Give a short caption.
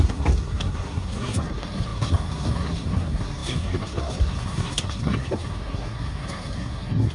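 Steady low rumble of a fishing boat's engine and water against the hull, with wind on the microphone and a few light knocks.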